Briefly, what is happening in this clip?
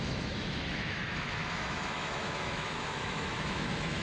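Paramotor engine and propeller running steadily in flight, mixed with wind rush on the microphone.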